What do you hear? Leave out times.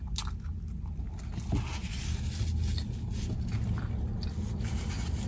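Food packaging rustling and scraping as a takeout meal is handled and eaten.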